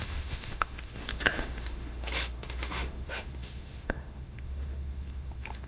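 Close-miked handling sounds: soft rustling of a knit sweater collar, then light taps and clicks as a wooden tray holding two potato-bread buns is picked up and moved, over a low steady hum.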